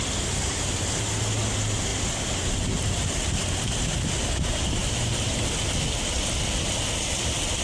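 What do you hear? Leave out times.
Bow River current rushing and rippling past a bridge pier and over shallow rapids: a steady hiss of flowing water with a low rumble underneath.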